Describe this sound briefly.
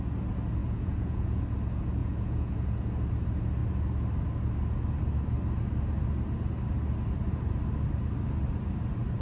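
Steady low rumble of a car driving at highway speed, heard from inside the cabin: road and engine noise with a faint steady tone above it.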